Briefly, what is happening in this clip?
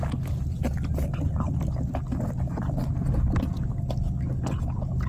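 A half-Arabian, half-Tennessee Walker filly foal slurping and chewing wet feed from a plastic bucket: a steady run of irregular wet smacks and mouth clicks.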